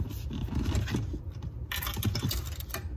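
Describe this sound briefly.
Small plastic clicks, ticks and rattles of wiring connectors and bulb sockets being handled and pushed into the back of a 1976 Corvette's instrument cluster. The clicks come irregularly, in denser flurries now and then, over a steady low hum.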